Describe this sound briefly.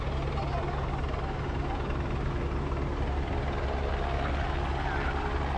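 Helicopter flying low overhead, its rotor and engine a steady low drone, with a beach crowd's chatter underneath.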